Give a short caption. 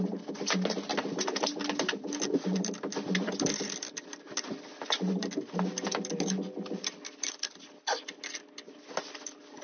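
Metal pipe fittings and a hand tool being handled at a water pipe and valve, giving irregular clicks, taps and light scrapes, over a faint steady hum.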